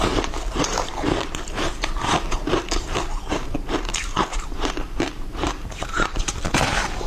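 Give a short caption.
A person biting into and chewing hard frozen ice, close to a clip-on microphone: a dense, continuous crunching and crackling of ice breaking between the teeth.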